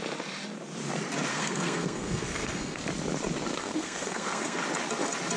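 Skis hissing and scraping over snow during a downhill run, with scattered small clicks; a low rumble of wind on the microphone joins about two seconds in.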